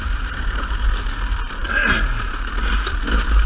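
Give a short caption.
Dirt bike riding on rough single track: the engine runs steadily and rises with the throttle in several stretches, over a heavy low rumble, with scattered knocks and clatter from the trail.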